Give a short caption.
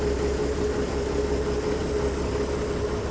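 Volvo Penta AD41 four-cylinder turbo marine diesel idling steadily about a minute after a cold start, with a steady humming whine over the engine's running note.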